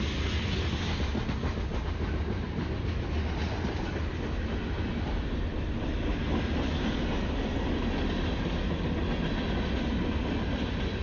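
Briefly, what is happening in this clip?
Norfolk Southern freight train's cars rolling on the rails: a loud, steady rumble with wheels clattering over the track.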